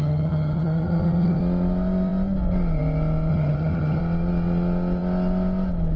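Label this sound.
car engine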